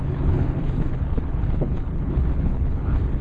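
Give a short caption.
Steady engine and road rumble of a car driving in city traffic, heard from inside the cabin.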